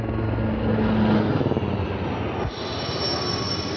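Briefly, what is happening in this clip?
Aérospatiale Alouette III and Gazelle turbine helicopters flying overhead.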